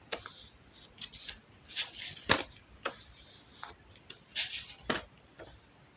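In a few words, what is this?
paper money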